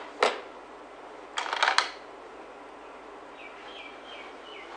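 A sharp click, then a brief clatter of clicks about a second later; near the end a small bird chirps four times in quick succession, each note falling slightly in pitch.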